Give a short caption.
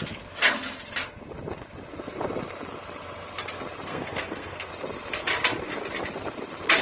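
Heavy steel tie-down chains rattling and clanking as they are handled and hooked over a tractor on a trailer's metal-and-wood deck.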